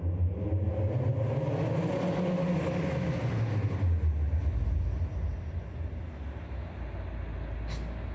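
Mazda Miata four-cylinder exhaust through a Hooked Aerochamber muffler, echoing in a concrete parking garage: the engine note climbs over about three seconds, drops back and settles to a low, steady drone. A sharp click comes near the end.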